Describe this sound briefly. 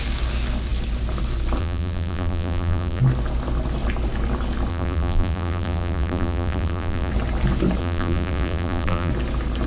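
Pot of soup bubbling at a steady boil, a faint even hiss, with a few sharp clicks.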